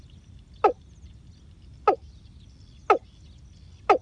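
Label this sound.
fowl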